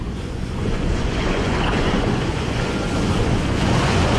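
Breaking sea surf churning and splashing around a camera held at water level; the rush of water swells about a second in, and near the end a wave crashes over, throwing spray.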